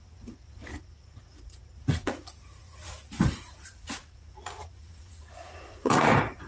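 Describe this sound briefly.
Scattered clicks and knocks of hand tools and plastic parts being handled on a wooden workbench while a cordless chainsaw is taken apart.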